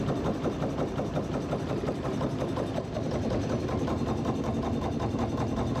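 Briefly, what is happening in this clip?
Small steam launch's engine running steadily under way, with a rapid, even beat.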